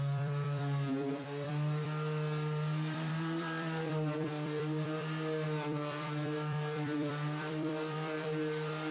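Cordless orbital sander running steadily while it sands the primer on a car bootlid. Its motor hums with a pitch that wavers slightly, with a brief dip about a second in.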